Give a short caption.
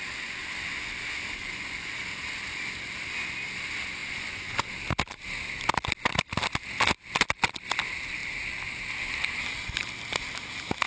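Motorboat running at speed, a steady rush of wind and churning wake water over a hull-mounted action camera. Several clusters of sharp knocks and crackles on the camera housing as hands touch it.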